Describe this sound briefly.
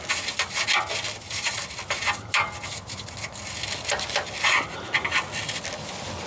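Screwdriver tip clicking, tapping and scraping against a loose exhaust heat shield around a catalytic converter as metal wool is packed into its gaps.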